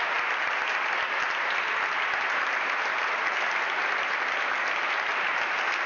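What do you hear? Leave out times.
Audience applauding.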